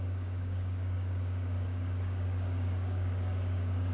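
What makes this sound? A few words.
diesel locomotive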